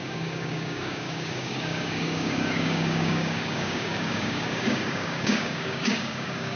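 Sharp clicks as hands work at the side-mirror mount in the corner of a 2013 Hyundai Elantra's door: three about half a second apart past the middle, and one more near the end, over a steady low hum.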